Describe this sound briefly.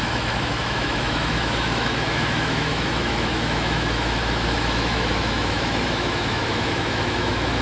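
CrossCountry Voyager diesel train running along the platform line with a steady rumble.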